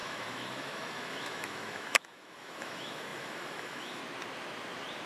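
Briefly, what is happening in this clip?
Steady street noise of passing fire-service vehicles.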